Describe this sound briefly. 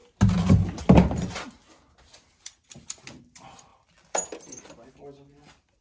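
Rummaging through a cluttered garage shelf.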